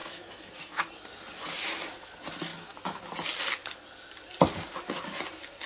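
Cardboard packaging and plastic-bagged accessories being handled: soft rustling and crinkling with a few light knocks, the loudest about four and a half seconds in.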